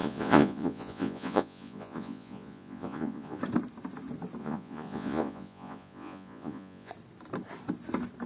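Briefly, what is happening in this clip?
Miele Softtronic toy washing machine running a wash: its small motor turns the drum with a steady low hum while water sloshes and the cloth tumbles, with irregular clicks and knocks from the drum.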